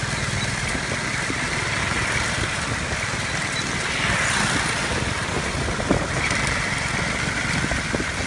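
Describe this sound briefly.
Small off-road buggy engine running steadily on the move over a rough dirt road.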